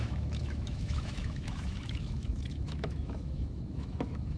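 Water splashing and streaming off a rubber landing net as a redfish is lifted out of the water beside a kayak. Splashes are heaviest near the start, over a steady low rumble.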